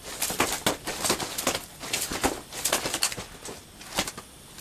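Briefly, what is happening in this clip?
Rustling and clicking of something being handled by hand.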